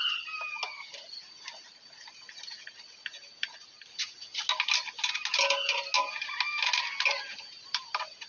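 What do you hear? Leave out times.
Screwdriver and bolts clicking and scraping against the metal base of a bench grinder as it is fastened down, in scattered small clicks with two busier stretches.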